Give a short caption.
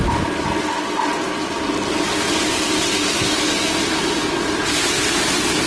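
Wok stir-frying.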